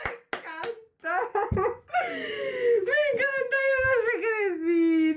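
A young woman laughing and clapping her hands a couple of times, then letting out a long, wavering wordless cry of delight that slowly falls in pitch.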